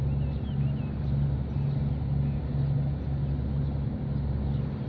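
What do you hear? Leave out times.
Low, steady engine drone of vessels coming into the harbour, a small launch and a cargo ship, growing gradually louder as they approach.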